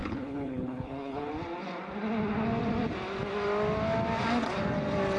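Mini WRC rally car's turbocharged four-cylinder engine driven hard past on a gravel road, its revs dipping briefly, then climbing in steps through the gears and holding high.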